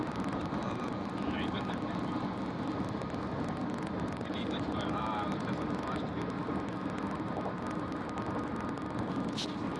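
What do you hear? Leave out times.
Steady road and engine noise inside a car's cabin while it drives at highway speed, with a faint steady whine running through it.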